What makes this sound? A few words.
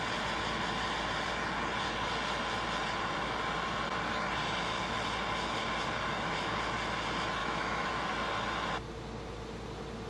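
gas torch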